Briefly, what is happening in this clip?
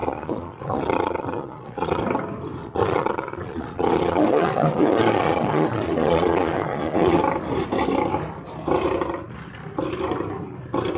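A group of lions roaring, their calls overlapping in a dense, continuous chorus.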